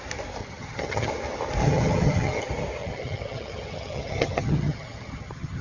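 Outdoor street ambience with a steady traffic hum. Two louder low rumbles come about two seconds in and again near the end, with a few sharp clicks among them.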